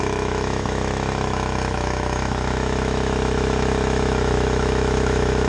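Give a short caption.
Two-stroke outboard motor starting.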